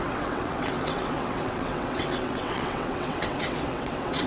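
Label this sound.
handling noise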